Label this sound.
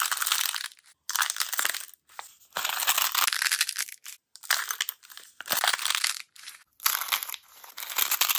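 dried slime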